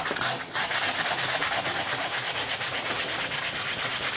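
Hand sanding with a small piece of sandpaper on the back of a Mini convertible roof chrome trim, in rapid, even back-and-forth strokes. It is a light buffing that roughens the surface so double-sided tape will stick.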